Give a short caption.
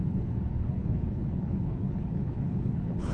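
Steady low rumble inside a 1950 Nippon Sharyo-built Nagasaki Electric Tramway Series 202 tram.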